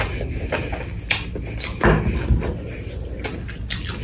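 Close-up eating sounds from fried pork chop: scattered soft mouth clicks and smacks of chewing, with one louder click about two seconds in.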